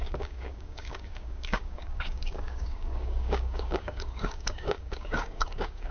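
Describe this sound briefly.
Close-miked chewing and crunching of chunky peanut sauce: a dense run of small crackles and crunches of peanut bits in the mouth. A plastic spoon scrapes against the glass mug.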